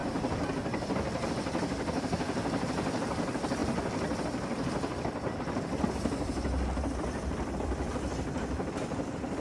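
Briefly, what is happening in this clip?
Narrow-gauge steam locomotive Welsh Pony running, heard from its tender: a steady rumble of wheels on rail and engine noise.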